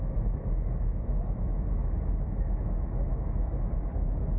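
River ferry underway: a steady low rumble of engine and moving water, with wind on the microphone.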